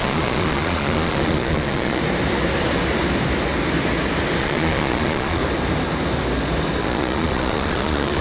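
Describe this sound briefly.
MTR Kwun Tong Line C-Train running through a station platform without stopping: a steady, even rush of train running noise.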